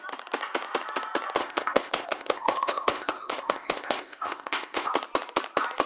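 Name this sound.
tapping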